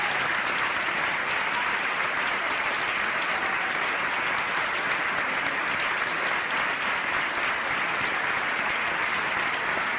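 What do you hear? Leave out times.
Sustained, dense applause from a hall audience and the cast on stage clapping, steady and loud without a break.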